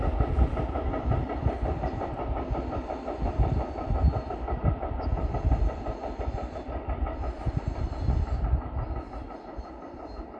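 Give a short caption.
Freight train of empty wagons rolling away on the main line: wheels on rail rattling and clacking with a steady ring, slowly fading as it recedes.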